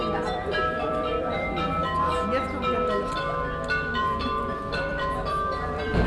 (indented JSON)
{
  "title": "Altstadt, Bremen, Deutschland - bremen, böttcherstraße, carillion house",
  "date": "2012-06-13 16:00:00",
  "description": "Inside a small street walking on front of the carillion house. The sound of the hourly bell play and the conversations of tourists and visitors watching the spectacle.\nsoundmap d - social ambiences and topographic field recordings",
  "latitude": "53.07",
  "longitude": "8.81",
  "altitude": "15",
  "timezone": "Europe/Berlin"
}